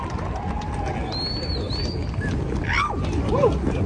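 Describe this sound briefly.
Outdoor crowd and city noise with scattered voices, over a steady low rumble.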